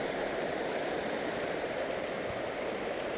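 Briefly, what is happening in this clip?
Shallow creek water running steadily over a rocky, gravel bed.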